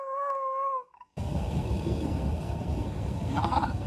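A dog holds a single long howl that falls slightly in pitch and ends about a second in. After a short gap comes the steady rush of wind and road noise from a moving car, with a brief wavering whine near the end.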